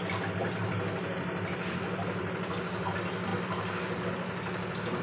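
Besan pakoras deep-frying in mustard oil in a clay kadhai, the oil sizzling steadily, over a low steady hum.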